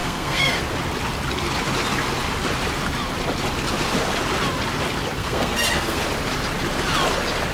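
Steady wash of surf-like noise, with a bird's short arching cry about half a second in and again near six seconds.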